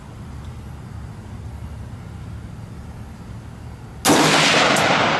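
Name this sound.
rifle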